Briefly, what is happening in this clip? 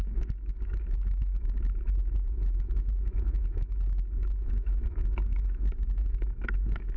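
Mountain bike riding fast over a dirt singletrack, heard from a camera mounted on the rider or bike: a steady low rumble of tyres and wind on the mic, with frequent rattles and clicks as the bike goes over bumps.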